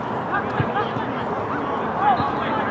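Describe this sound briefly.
Distant players and spectators shouting and calling over a soccer pitch, short overlapping calls throughout.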